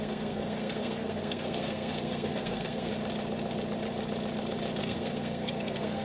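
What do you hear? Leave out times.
Car engine idling steadily in neutral, heard from inside the cabin as an even low hum.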